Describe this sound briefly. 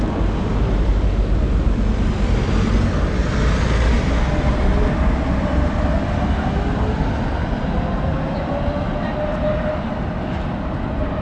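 A rail vehicle, such as a tram or train, passing.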